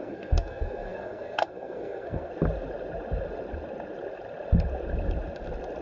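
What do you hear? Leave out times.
Underwater sound of a pool during play, picked up by a submerged camera: a steady rushing hiss of churned water with irregular low thumps and a few sharp clicks.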